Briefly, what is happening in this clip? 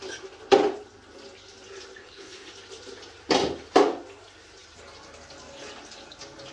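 Tap water running onto a metal tray as raw goat trotters and a goat head are rinsed and scraped by hand, with many small clicks and a few sharp knocks.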